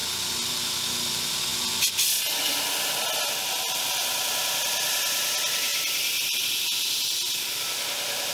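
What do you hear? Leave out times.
Belt grinder running with steel held against the belt, a harsh grinding hiss that swells each time the piece is pressed on, in several passes.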